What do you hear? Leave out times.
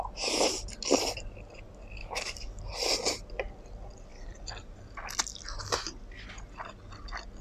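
Close-miked chewing of black bean noodles and fried braised pork.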